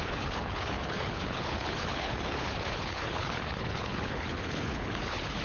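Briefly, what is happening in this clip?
Steady wind rush buffeting the microphone of an action camera on a moving motorcycle, a heavy low rumble with the bike's running noise under it.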